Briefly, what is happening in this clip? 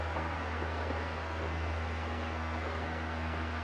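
Single-engine light airplane's piston engine and propeller droning steadily during the climb-out after takeoff, heard inside the cockpit.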